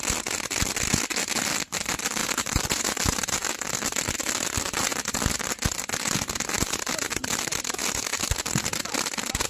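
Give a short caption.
Handheld bundles of cannon-style multi-shot firework tubes firing without a break: a dense hiss of sparks with rapid pops and crackles throughout.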